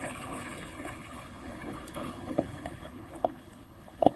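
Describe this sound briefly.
Hino box truck grinding slowly up a steep dirt slope, its engine under load and its tyres crunching over loose gravel. It gets louder as it draws close. A few sharp knocks sound over it.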